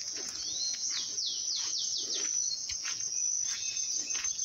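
Forest ambience: a steady high-pitched insect drone, with a bird singing a quick run of about six falling whistled notes about a second in.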